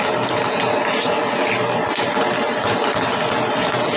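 A spoon stirring thick orange glaze (confectioner's sugar mixed with orange juice) in a dish: faint scraping with a few light clicks of the spoon against the dish, over a steady faint hum.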